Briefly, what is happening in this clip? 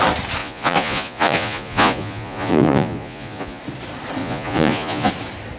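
Bubble wrap and packing tape being cut and pulled off a cardboard box: a series of short crinkling, tearing rustles.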